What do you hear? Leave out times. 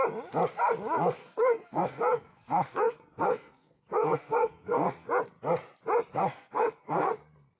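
Bhotiya (Himalayan sheepdog) barking.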